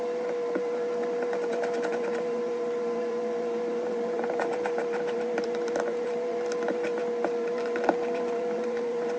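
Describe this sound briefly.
A steady mechanical hum with one constant tone runs throughout, under scattered light clicks and knocks of hand tools and wood as a toggle clamp is screwed by hand onto a plywood sled.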